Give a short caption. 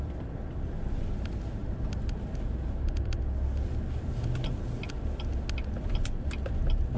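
Steady low road and engine rumble inside a car driving slowly on snowy streets.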